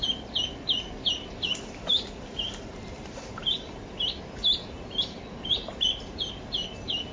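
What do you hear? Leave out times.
A duckling tethered as live bait on a fishing line, peeping.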